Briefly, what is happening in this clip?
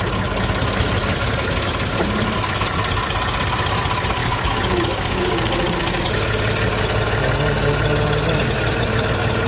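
Massey Ferguson 240 tractor's three-cylinder diesel engine running steadily as the tractor is driven along. Its note shifts slightly with the throttle a few times.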